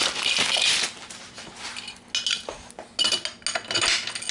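Metal hardware clinking and rattling as a pinball cabinet's leg bolts and fittings are handled, with a rustling clatter about half a second in and a sharp knock near the end.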